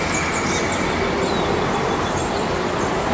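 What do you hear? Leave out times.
Small birds chirping: many short, high-pitched chirps and a few brief whistles scattered throughout, over a steady outdoor background noise.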